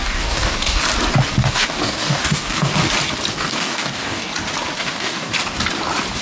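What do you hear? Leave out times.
A group of weaned piglets feeding on fresh green leaves: steady crunching, chewing and rustling of the leaves, with a few short low grunts.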